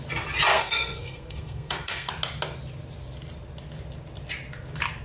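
An egg knocked against the rim of a glass blender jar and broken open: one sharp knock with a short ring about a second in, then a quick run of small clicks and clinks of shell against glass, and a few fainter clicks near the end.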